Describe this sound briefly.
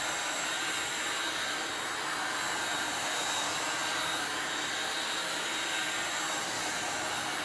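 Handheld electric heat gun (hot air gun) running steadily, blowing hot air to dry modeling paste: a constant blowing hiss with a faint high whine.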